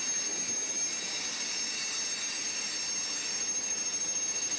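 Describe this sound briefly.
Union Pacific double-stack container train rolling past, its steel wheels squealing in several high steady tones over the continuous noise of the cars on the rails.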